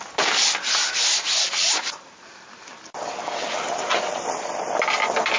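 Wood rubbing and scraping with quick clicks and knocks as the slotted wooden legs and top of a small camp table are worked together. Before that there are bursts of rubbing and a sharp knock, then a short lull about halfway through.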